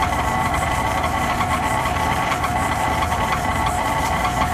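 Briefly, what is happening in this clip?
KitchenAid stand mixer's motor running steadily at low speed, its beater turning through dry powder, an even hum with a few fixed tones.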